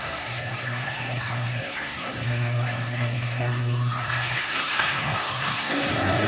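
Chicken pieces frying in oil in a pan over low heat, a steady sizzle.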